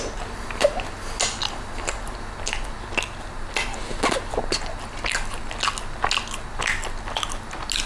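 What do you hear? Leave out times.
A person biting into and chewing a thick-filled macaron with a corn filling, close to the microphone: an irregular run of small crisp crunches from the shell.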